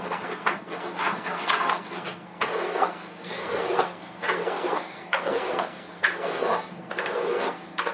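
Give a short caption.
Shampoo-lathered hair and scalp being scrubbed with a silicone scalp massage brush.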